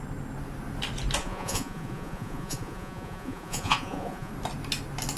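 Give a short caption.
Scattered computer keyboard key presses and mouse clicks at an irregular pace.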